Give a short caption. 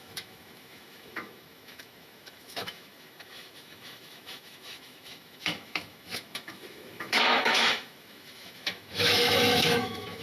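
Rubbing and rasping handling sounds as an oven-mitted hand works at an aluminium chiffon cake pan on a wire oven rack, testing the cake with a skewer. Scattered short rasps.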